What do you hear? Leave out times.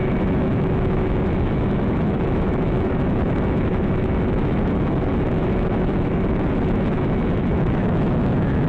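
Electric motor and propeller of a small FPV model aircraft running at a steady, high, whining pitch under heavy wind rush.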